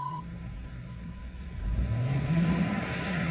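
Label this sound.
truck engine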